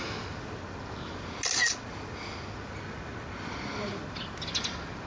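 A camera shutter clicks once, a sharp double click about two seconds in. Near the end come a few faint scratchy ticks as a fennec fox's claws scrabble at a dry tree stump.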